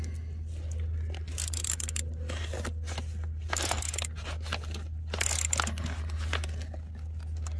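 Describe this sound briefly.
Small hand ratchet clicking in short runs as it threads an exhaust manifold stud into the cylinder head, over a steady low hum.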